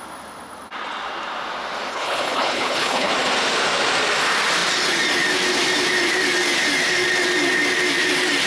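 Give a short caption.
High-speed trains passing at speed.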